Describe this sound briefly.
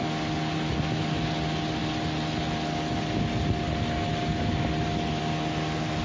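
Small fishing boat's motor running at a steady cruising speed, a constant hum over rushing water and wind on the microphone.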